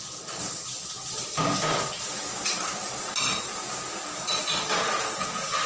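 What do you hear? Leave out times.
Pork igado sauce simmering in a lidded wok, in its last simmer after the vinegar has gone in.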